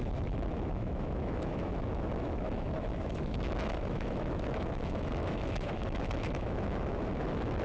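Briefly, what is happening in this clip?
Wind rushing over the camera microphone as a mountain bike rides fast down a dirt singletrack, a steady loud low rumble with the odd knock and rattle from the bike over the bumps.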